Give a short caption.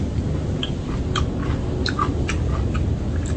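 Close-miked mouth sounds of chewing a fried tofu pocket (yubu-chobap) topped with avocado and crab: irregular small clicks and smacks.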